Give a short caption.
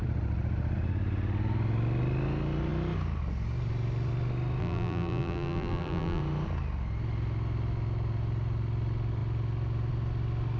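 Triumph Street Twin's 900 cc parallel-twin engine and exhaust, heard from the rider's chest while riding.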